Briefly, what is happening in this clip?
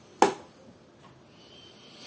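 Small clicks and taps as the embroidery machine's thread catcher assembly is handled and fitted by hand.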